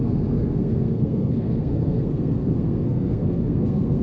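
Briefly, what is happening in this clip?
Steady low rumble of a jet airliner's cabin in cruise flight: engine and airflow noise, even and unbroken.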